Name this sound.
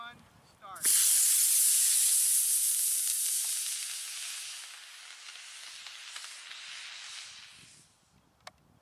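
rocket motor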